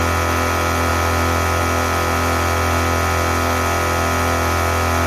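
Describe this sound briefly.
Two 12-volt piston air compressors, one of them an All-Top 150 psi onboard unit, running together at full load to fill 2-gallon air tanks from zero. The sound is loud and steady, a motor-and-pump hum over a strong low drone.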